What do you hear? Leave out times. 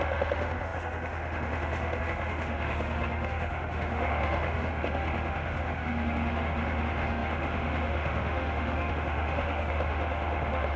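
Belarus MTZ-50 tractor's four-cylinder diesel engine running steadily under load while pulling a cultivator through dry soil.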